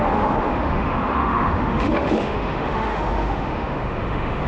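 City road traffic noise, a steady rumble, with two sharp clicks about two seconds in.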